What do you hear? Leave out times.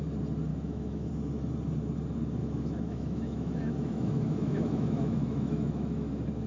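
Cabin noise of a De Havilland Canada Dash 8 twin turboprop on final approach, heard from inside the passenger cabin: a steady, even drone of the engines and propellers.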